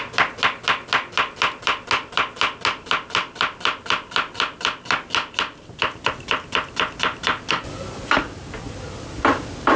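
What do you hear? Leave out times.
A kitchen knife chopping on a wooden cutting board.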